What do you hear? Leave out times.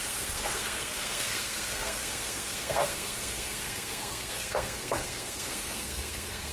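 Ground beef with bell pepper and onions sizzling in a hot pot while a wooden spoon stirs and breaks up the meat, with a steady hiss.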